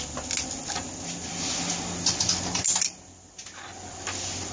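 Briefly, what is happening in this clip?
Irregular small clicks and taps of tweezers and a metal blade tool working on a phone's exposed circuit board, connectors and frame, with a few sharper clicks.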